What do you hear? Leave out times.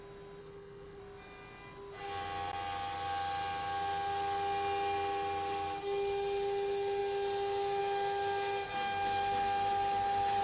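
CNC router spindle running at high speed with an end mill cutting an aluminium plate: a steady high-pitched spindle whine under a loud hissing cutting noise.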